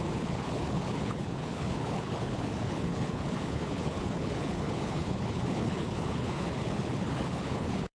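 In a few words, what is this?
rapids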